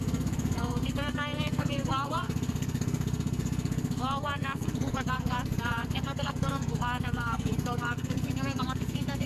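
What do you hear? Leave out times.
Motor of a small outrigger boat running steadily under way.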